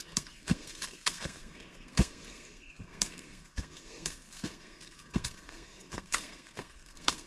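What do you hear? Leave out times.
A hiker's footsteps and his passage through undergrowth on an overgrown mountain trail.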